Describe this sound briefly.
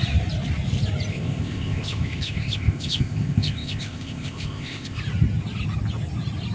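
Birds chirping and calling here and there, short scattered chirps over a steady low rumble.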